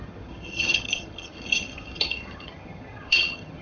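Wire whisk lightly clinking against a metal saucepan of milk mixture: a few soft touches, then one sharp clink a little over three seconds in.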